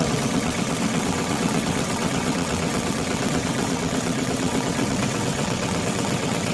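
HighTex GLK700-5030 programmable pattern sewing machine stitching thick thread through a heavy webbing lifting sling: a fast, steady run of needle strokes as the clamp frame carries the sling under the head.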